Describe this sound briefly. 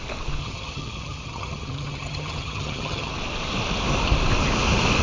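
Shorebreak surf.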